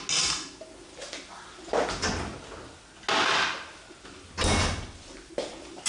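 Kitchen handling sounds: about half a dozen separate clinks and knocks as a jar and dishes are moved and set down, and a refrigerator door opened and shut. The deepest, heaviest thud comes about three-quarters of the way through.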